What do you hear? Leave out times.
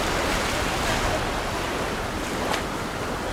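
Surf breaking and washing up a sandy beach, a steady rushing that swells and fades with each wave, with wind buffeting the microphone.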